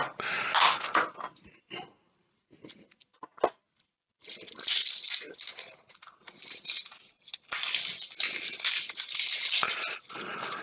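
Dry onion skins being peeled off by hand, crackling and tearing in irregular bursts, with a few sharp clicks.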